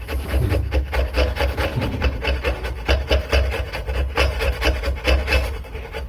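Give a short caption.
A metal scraper blade scrapes old gasket material off the aluminium mating face of a Triumph Bonneville engine cover in quick, repeated short strokes.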